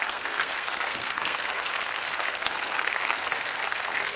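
Studio audience applauding: dense, steady clapping.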